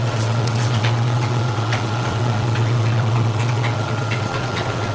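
Liftmaster ½-horsepower screw drive garage door opener running as it raises the door: a steady motor hum with a faint higher whine and light clicks, cutting off near the end as the door reaches its fully open position.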